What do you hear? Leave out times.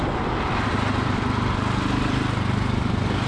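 KTM 690 single-cylinder motorcycle engine running steadily at highway cruising speed, with heavy wind noise on the microphone.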